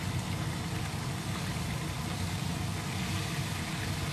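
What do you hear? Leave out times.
Corn-flour-coated fish slices shallow-frying in hot oil in a stainless steel pan: a steady sizzle over a steady low hum.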